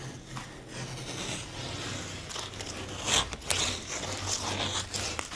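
Blue painter's tape being peeled off the edge of a walnut board and bunched up in the hands: irregular tearing and crinkling, with sharper crackles from about halfway through.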